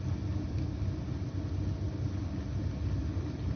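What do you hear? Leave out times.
Hot water poured in a steady stream into a paper cup of instant noodles, a continuous low rumbling pour as the cup fills.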